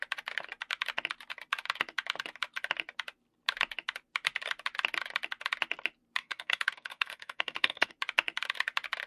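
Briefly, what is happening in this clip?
Steady two-handed typing on a mechanical keyboard with Kailh Super Speed Silver linear switches, SA-profile ABS double-shot keycaps, an FR4 plate and an aluminium case: a rapid run of keystroke clacks broken by a few brief pauses.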